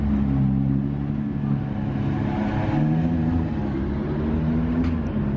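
Sports car engine running loud as the car pulls away, its deep note rising and falling in pitch around the middle.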